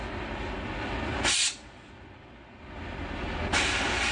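Oxy-acetylene cutting torch flame hissing steadily. Twice the cutting-oxygen lever is pressed and a louder rushing blast comes from the tip: briefly about one and a half seconds in, and for about a second near the end, cutting off sharply.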